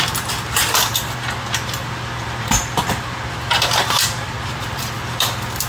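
Scattered light clicks and knocks from a crushed car radio/CD player's metal chassis being handled and turned over, over a steady low hum.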